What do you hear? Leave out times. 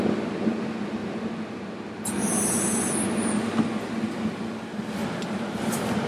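Steady mechanical hum of a walk-in cool room's refrigeration.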